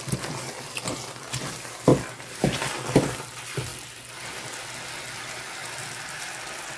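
Wooden spatula stirring a thick egusi and spinach stew in a metal pan: soft, irregular scrapes and knocks for about four seconds, then only a faint steady hiss.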